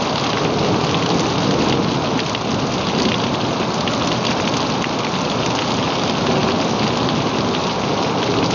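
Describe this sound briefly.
Steady rain falling in a thunderstorm, with many individual drops ticking on nearby surfaces.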